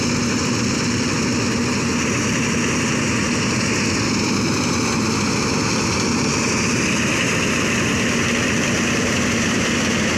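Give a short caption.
Combine harvester running while harvesting paddy: a loud, steady machine drone with a constant hum.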